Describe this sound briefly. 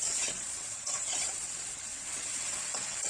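Potato sticks, tomato and onion sizzling steadily in an aluminium kadai while a metal spatula stirs them, scraping and clinking against the pan.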